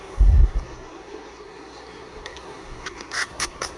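Kitchen handling noise at a cooktop: a single low thump about half a second in, then faint rubbing and a few short clicks near the end, over a faint steady hum.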